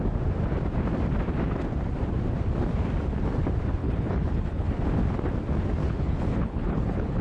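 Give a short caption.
Volkswagen Tiguan driving on a dirt road: a steady, loud rumble of tyres and body on the unpaved surface, mixed with wind buffeting the microphone.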